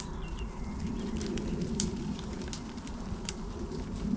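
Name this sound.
bird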